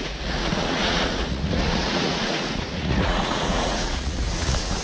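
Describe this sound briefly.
Skis hissing and scraping over spring snow, swelling and easing with each turn, with wind rushing over the action camera's microphone.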